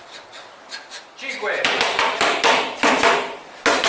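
Escrima sticks striking in a quick, even rhythm, about five hard clacks a second, starting about one and a half seconds in; before that only faint light taps.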